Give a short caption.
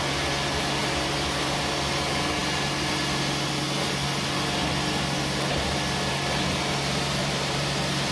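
Robot vacuum cleaner running on a hard wooden floor: a steady whirring hum with a low tone.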